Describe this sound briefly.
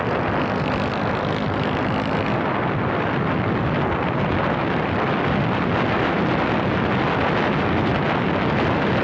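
Wind rushing over the microphone on a moving motorcycle, loud and steady, with the motorcycle's engine and road noise beneath it.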